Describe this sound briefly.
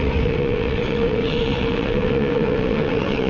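Go-kart engine running hard.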